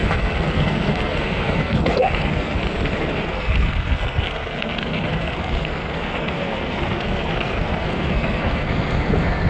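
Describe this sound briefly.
Onewheel rolling over a concrete path: a steady hiss of tyre and road noise.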